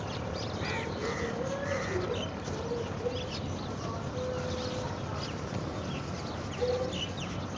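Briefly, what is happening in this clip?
A flock of house crows feeding on the ground, cawing on and off.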